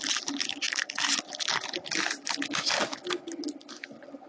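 Foil wrapper of an Upper Deck Ice hockey card pack crinkling and tearing as it is pulled open by hand: a quick run of crackles for about three seconds, then a few scattered ones.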